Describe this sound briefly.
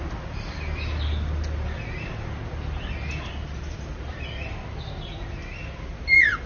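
Greater green leafbird (cucak ijo) singing in short bouts.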